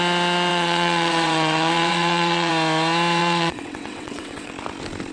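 Two-stroke chainsaw held at full throttle, cutting into dead maple wood, its pitch wavering slightly as the chain loads. About three and a half seconds in it drops abruptly to a lower, rapid idle.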